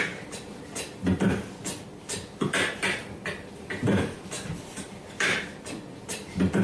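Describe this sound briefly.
Beatbox beat played from a Google Home smart speaker.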